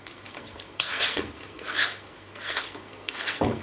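A hand vegetable peeler scraping down a daikon radish, a stroke roughly every 0.7 s, faint. There is a soft knock near the end.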